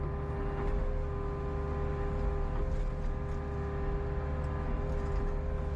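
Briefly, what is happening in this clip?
Hitachi Zaxis 48U mini excavator's diesel engine running steadily under working load, heard from the operator's seat, with a constant hum of held tones, as the boom and bucket dig and swing.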